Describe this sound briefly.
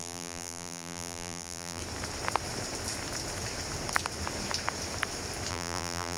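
Rain falling on leaves and plants.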